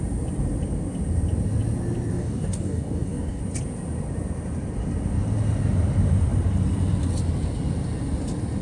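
Road noise heard inside a car's cabin while driving at highway speed: a steady low rumble from tyres and engine, with a few faint clicks.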